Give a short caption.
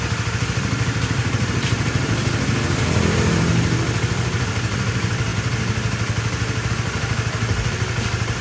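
Honda RS150's single-cylinder engine idling steadily, freshly fitted with a manual cam chain tensioner meant to cure the rattle of the stock automatic tensioner.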